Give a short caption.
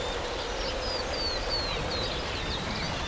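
Forest ambience: birds chirping, a series of short whistled calls over a steady background hiss.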